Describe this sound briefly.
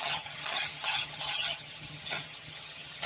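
Spatula stirring and scraping through a mushroom, onion and capsicum stir-fry in a non-stick kadai, about six short strokes at uneven intervals, as cornflour slurry is mixed in. A faint sizzle of frying runs beneath the strokes.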